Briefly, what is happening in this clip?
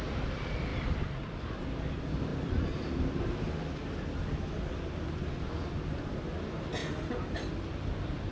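Steady low rumble of open-air ambience high above the city: wind on the microphone over distant boat and city noise, with a few faint clicks and snatches of voices.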